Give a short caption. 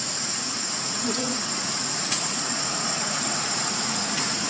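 Steady high-pitched drone of insects, crickets or cicadas, holding two even tones over a hiss.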